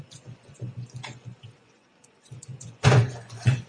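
Soft scrapes and taps of a spatula against a frying pan and a ceramic bowl as a topping is spooned onto noodles. Two louder knocks of kitchenware come about three seconds in.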